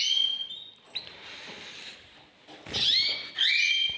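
Canaries calling with short squeaky calls that glide upward and hold a high note: one at the start, then two close together about three seconds in.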